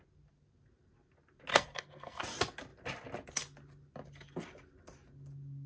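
Cardstock and a paper trimmer being handled: a sharp click about one and a half seconds in, then paper sliding and rustling over the trimmer with several more light clicks. A faint low steady hum comes in near the end.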